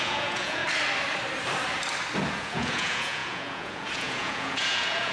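Ice hockey play in an indoor rink: skate blades scraping the ice and sticks clattering, with two thuds about two seconds in.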